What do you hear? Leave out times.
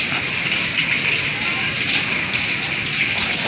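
Cooking oil sizzling steadily in a pan: an even crackling hiss of frying.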